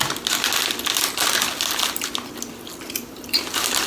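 Potato chip bag crinkling as it is handled. There is a quick run of crackles for about the first two seconds, fewer after that, and a few more near the end.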